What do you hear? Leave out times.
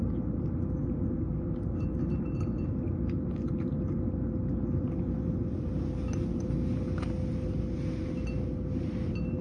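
A cat crunching dry kibble from a bowl: irregular crunches and sharp clicks of teeth on the pellets, over a steady low hum.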